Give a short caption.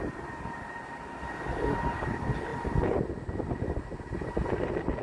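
Jet airliner's engines at takeoff thrust during its departure roll: a steady high whine with a lower tone beneath it.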